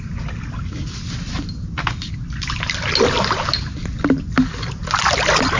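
Kayak paddle strokes in calm water: the blade dipping and splashing, with water trickling off it, over a steady low rumble. There are a few light knocks about two-thirds of the way in.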